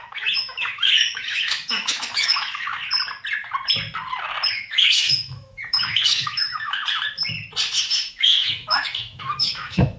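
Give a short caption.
Budgerigars in a nest box, chicks and parent birds, giving near-continuous raspy squawks mixed with short high chirps, close to the microphone inside the box. Soft low thumps come now and then.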